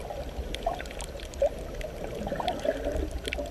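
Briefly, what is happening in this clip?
Shallow-water surge heard underwater: a steady muffled rumble of moving water that swells and eases, with scattered faint clicks and crackles.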